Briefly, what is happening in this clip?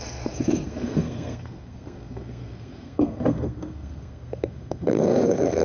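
Cavalier King Charles Spaniel snoring in sleep.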